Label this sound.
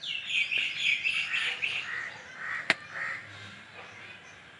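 hoe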